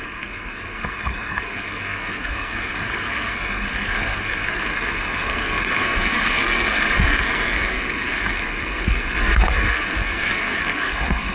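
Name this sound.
river rapids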